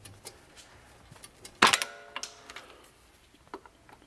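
Steel pry bar levering an old axle seal out of a front differential: faint scrapes and clicks, and about two seconds in one sharp metallic clank that rings briefly.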